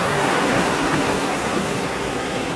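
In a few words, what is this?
noise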